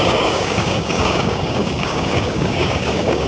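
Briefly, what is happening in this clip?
Wind buffeting the phone microphone, a steady rushing noise that swells and fades.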